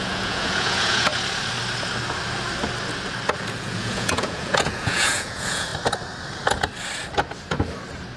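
Steady hiss of cooked rice on the hot plates of an electric nurungji (Korean crispy rice crust) press. In the second half come a run of sharp taps and knocks as more rice is portioned onto the plates and the lid is lowered over them.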